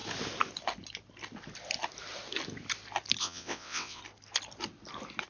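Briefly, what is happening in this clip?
Close-up chewing and crunching of mouthfuls of grilled pork belly and crisp greens, many sharp irregular bites.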